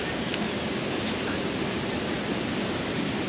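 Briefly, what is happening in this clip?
Steady rushing and splashing of water from a large plaza fountain, running evenly with no breaks.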